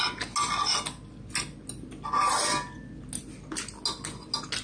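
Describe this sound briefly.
Metal spoon and chopsticks clinking and scraping against a stainless steel pot in scattered clusters, some with a brief metallic ring, as noodles and seaweed are scooped out.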